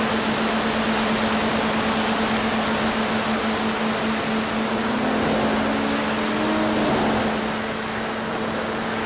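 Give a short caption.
Onboard audio from a Mako flying wing in flight: its electric motor and pusher propeller hum steadily under heavy wind rush, with a high motor whine rising and falling with the throttle.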